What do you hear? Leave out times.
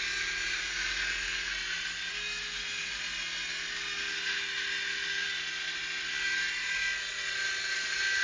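Small electric motors and spinning rotors of a radio-controlled toy helicopter in flight, making a steady high-pitched whine whose pitch drifts slightly up and down as the throttle changes.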